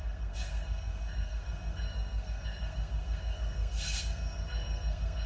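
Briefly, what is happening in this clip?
A freight train's diesel locomotive engine drones steadily and slowly fades as the train goes by. After a sudden cut, a distant approaching CP SD70ACU diesel locomotive sounds its multi-note air horn.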